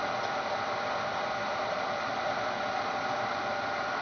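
Milling machine's motor spinning a Denso alternator on the bench under a resistor load test: a steady running hum with steady high whining tones.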